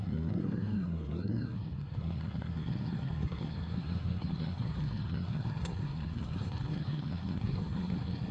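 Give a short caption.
Harley-Davidson Street 500's liquid-cooled V-twin engine running under way.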